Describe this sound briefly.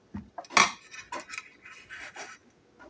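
Small clicks and taps of a metal screwdriver and fingers on the plastic chassis of a Plarail toy locomotive as it is unscrewed and taken apart, with a few louder knocks among them.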